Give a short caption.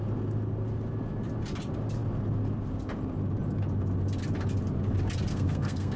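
Car engine running at a steady pitch, heard from inside the cabin, with tyre and road noise and scattered light clicks and rattles.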